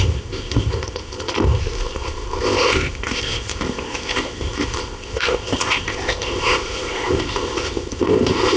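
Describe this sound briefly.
A cardboard tablet box being opened by hand: scattered sharp clicks and scrapes of the cardboard flaps and packaging.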